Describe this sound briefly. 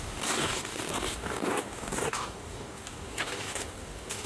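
Footsteps crunching in snow.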